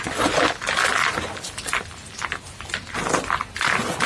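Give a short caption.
Hands stirring and turning a bark-chip orchid potting mix in a plastic basin: irregular crunching and rustling as the bark pieces scrape together.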